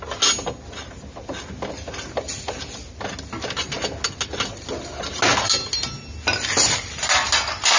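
Scattered metallic clinks, clicks and knocks of hands and tools at the motor and its wiring under a front-loading washing machine's drum. They are sparse at first and become busier and louder in the last few seconds.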